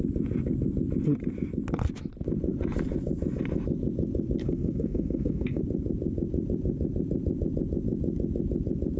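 A small engine running steadily with a fast, even beat, with a brief rustle about two and a half seconds in.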